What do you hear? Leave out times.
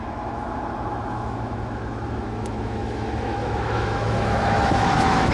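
A car approaching at night, its engine and tyre noise growing steadily louder.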